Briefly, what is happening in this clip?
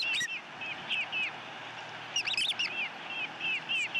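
Ospreys chirping at the nest.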